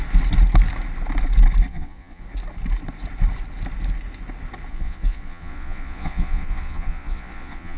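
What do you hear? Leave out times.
Downhill mountain bike running fast over a rough dirt trail, heard from a helmet-mounted camera: a continuous rumble of wind on the microphone and tyre and trail noise, broken by several sharp knocks as the bike hits bumps.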